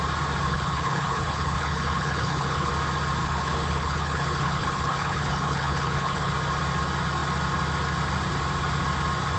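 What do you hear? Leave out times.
1985 Jeep CJ-7 Laredo's engine idling steadily.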